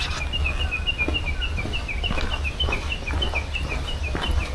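A songbird singing: a long high whistled note fades out just after the start, then a long quick run of short chirped notes alternating between two pitches, about five a second. Faint footsteps tick now and then underneath.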